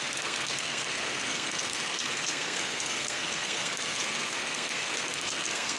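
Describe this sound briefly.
Steady rain falling on a wet concrete drain and the grass beside it: an even hiss with many sharp, close drop hits.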